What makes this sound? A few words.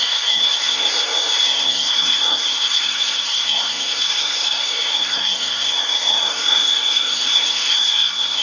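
RC helicopter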